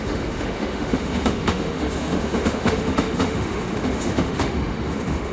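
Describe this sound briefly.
Northern Class 150 Sprinter diesel multiple unit running past at low speed.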